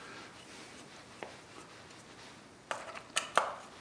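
Deck screw being backed out of a pine 2x4 block with a hand screwdriver: quiet turning and handling, then a quick cluster of sharp clicks about three seconds in.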